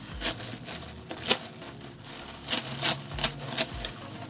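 Package being opened by hand: an irregular run of sharp clicks and crinkling rustles, with one sharp snap about one and a half seconds in.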